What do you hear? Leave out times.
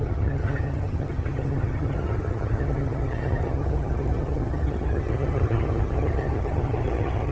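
Freight train slowly crossing a long trestle behind a single EMD GP9 diesel locomotive.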